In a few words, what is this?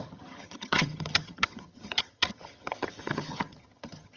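plastic wrap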